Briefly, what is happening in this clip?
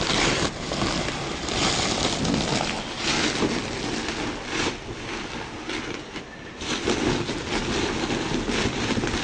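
Rustling and crinkling of a woven plastic feed sack as it is handled and opened, with dry livestock feed being scooped and poured into a plastic bucket, in irregular bursts.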